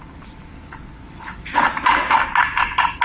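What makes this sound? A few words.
plastic fitting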